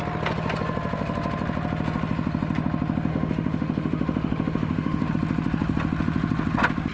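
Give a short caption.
Single-cylinder diesel engine of a two-wheel walking tractor running under load as it hauls a trailer through mud, a steady chugging beat.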